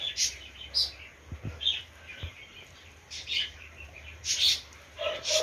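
A bird chirping in short, irregular high calls, over the scrape of a wooden spoon stirring cassava starch as hot liquid is poured onto it.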